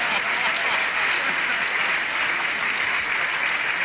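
A crowd applauding steadily, with laughter mixed in, in reaction to a joke.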